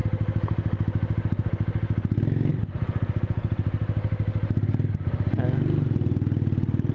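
Motorcycle engine idling with a steady, rapid pulse while stopped at a red light. Near the end it grows louder as the rider opens the throttle to pull away on the green.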